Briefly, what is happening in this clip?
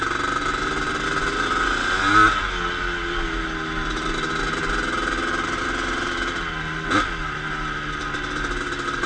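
Suzuki LT250R quad's 250 cc two-stroke single-cylinder engine running under way, its pitch rising and falling several times with the throttle.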